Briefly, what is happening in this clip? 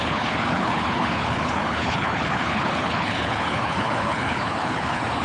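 Steady outdoor background noise: an even hiss and low rumble of distant traffic, with no distinct events.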